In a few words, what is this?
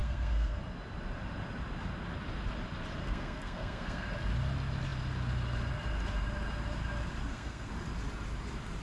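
streetcar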